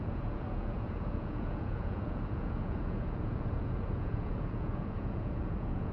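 Steady outdoor noise: a continuous low rumble with hiss and no distinct events.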